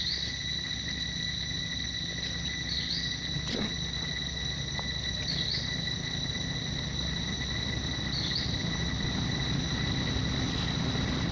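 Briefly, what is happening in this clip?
Forest insects droning steadily at a high pitch.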